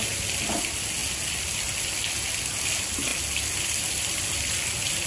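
Steady rush of running water, an even hiss with no clear events.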